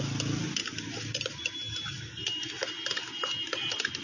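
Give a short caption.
Quick clicks and rattles of a stainless steel can as the chaat mixture is shaken and stirred inside it. Street traffic runs behind.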